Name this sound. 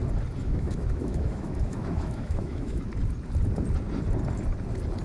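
footsteps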